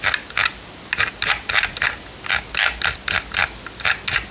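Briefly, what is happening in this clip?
Lamzu Maya gaming mouse scroll wheel being rolled, its encoder ticking notch by notch in quick runs with short pauses between. The ticks are crisp and even, with no crunching.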